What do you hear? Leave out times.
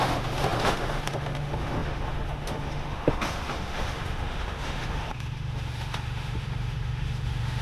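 Rustling of a woven plastic sack and footsteps among corn plants, with scattered clicks and knocks.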